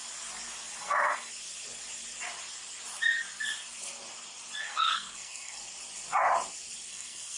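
A dog barking faintly in the background: two short barks, about half a second in and near the end, with a few faint, short high-pitched sounds between them.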